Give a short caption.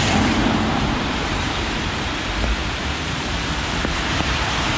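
Cars passing on a rain-soaked road.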